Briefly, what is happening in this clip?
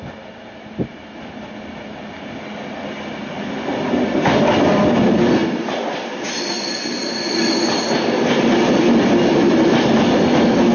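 A Class 318 electric multiple unit pulls away from the platform.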